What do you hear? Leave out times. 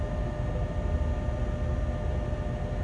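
Inside the cab of a Bombardier TRAXX BR 186 electric locomotive running light: a steady low rumble from the running gear under a steady electric whine of several tones.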